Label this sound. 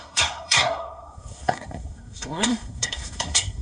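hammer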